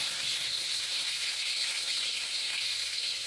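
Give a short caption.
Chicken pieces frying in hot oil in a pan: a steady sizzle with fine crackling.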